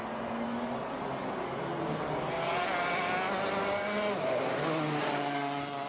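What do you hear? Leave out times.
TKM two-stroke kart engines revving as karts pass on the track.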